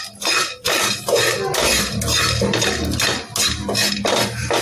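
Spatula scraping and knocking against a non-stick pan, about three strokes a second, as fenugreek seeds and spices are stirred while dry-roasting.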